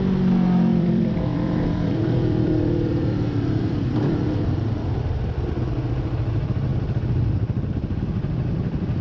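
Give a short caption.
Motorcycle engine slowing.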